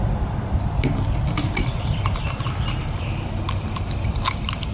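Light metallic clicks and clinks of chrome steel lug nuts being handled, as a new lug nut is set into a 21 mm impact socket. It is a scatter of small taps, some with a brief high ring, starting about a second in.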